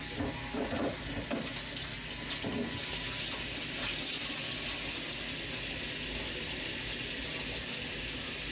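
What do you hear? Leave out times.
Warm water sizzling steadily on a still-hot steel flat-top griddle as it steams off.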